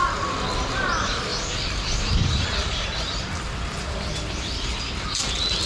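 Small birds chirping in quick, high, short calls throughout, with a crow cawing a few times in the first second, over a steady low outdoor rumble. A dull thump comes about two and a half seconds in, and a sharp click near the end.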